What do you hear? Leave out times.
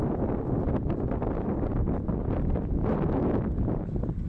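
Wind buffeting the microphone: a loud, continuous low rumble that flutters with the gusts.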